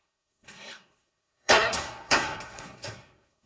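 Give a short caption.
Steel tubing being set down and shifted in a steel welding jig on a metal fabrication table.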